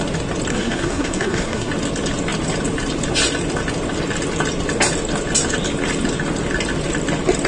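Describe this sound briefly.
Pan-fried buns sizzling and bubbling in oil and water in an electric hot pot, muffled under its glass lid, with a few sharp pops and ticks.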